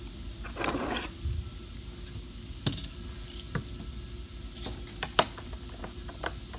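Steel bar clamps being set and tightened on a countertop edge: a short scrape about half a second in, then a run of sharp metallic clinks and clicks, the loudest about five seconds in.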